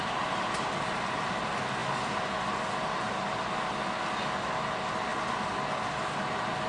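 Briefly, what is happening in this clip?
Model railroad trains running on the layout: a steady rolling hum of wheels and motors on the track.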